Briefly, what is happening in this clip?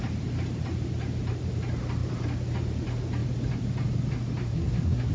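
Antique German wall striking clock's pendulum movement ticking steadily and faintly, over a low steady hum.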